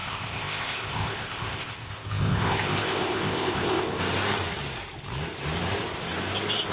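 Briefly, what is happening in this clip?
Suzuki SJ413 4x4's 1.3-litre four-cylinder engine revving up and down again and again as it drives through deep mud ruts, with mud splashing from the wheels.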